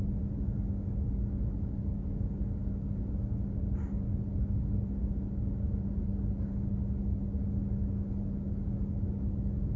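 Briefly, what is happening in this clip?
Steady low rumble of a container ship under way, heard on board, with a constant droning hum from its engine and machinery.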